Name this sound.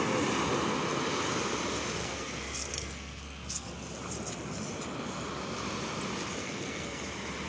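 waves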